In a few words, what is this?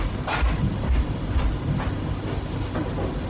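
footsteps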